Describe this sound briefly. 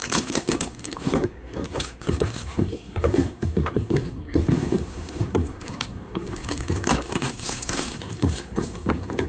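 Packaging being crinkled and torn open by hand.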